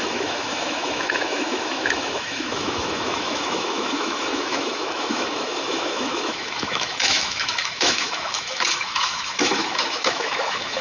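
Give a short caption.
Stream water flowing steadily.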